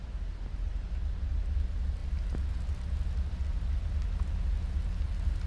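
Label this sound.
thunderstorm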